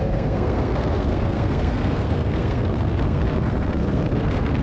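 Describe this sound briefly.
Yamaha Tracer 9 GT's 890 cc inline-three engine running at steady road speed, with wind rushing over the microphone.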